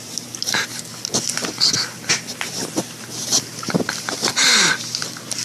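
Foil chip bag crinkling in small, irregular crackles as a cat pushes about with its head stuck inside it, with one louder rustle about four and a half seconds in.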